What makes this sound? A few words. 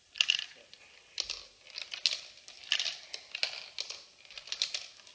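marble run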